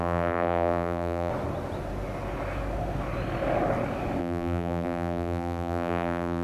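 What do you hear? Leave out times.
MD500E police helicopter flying by, its rotors and turbine engine sounding steadily, rising and falling a little in loudness.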